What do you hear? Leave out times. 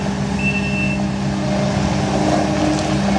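Kubota SSV75 skid steer's diesel engine running steadily, with a few sharp clunks as it works.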